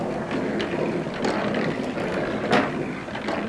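Marbles rolling along the poster-board track of a balsa-wood marble roller coaster: a steady rolling rumble broken by a few sharp clicks.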